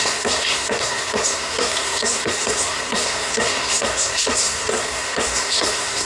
Rain leak falls from the roof into a plastic bucket, making a fast rythm
bucket, leak, rain, plastic, rythm